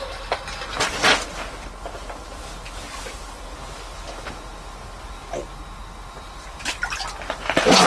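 Spinning reel on a short ice-fishing jigging rod being worked as a fish is reeled up through the ice hole: scattered faint ticks and clicks, with one sharper click about a second in, over a steady hiss.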